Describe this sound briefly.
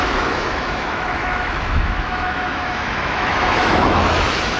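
Road traffic passing, the noise swelling and fading several times, over a faint steady mechanical hum.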